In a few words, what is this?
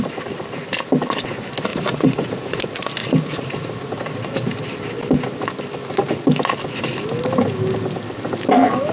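screwdriver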